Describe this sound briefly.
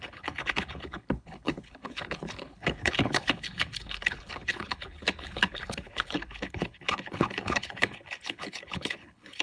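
A utensil stirring a wet white-glue and paint mixture in a bowl, a continuous run of quick scraping and clicking strokes.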